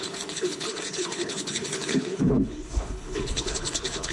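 A hand scratching a Siberian husky's fur on its head and cheek close to the microphone, a quick run of rubbing strokes. A brief, loud, low thump comes about two and a half seconds in.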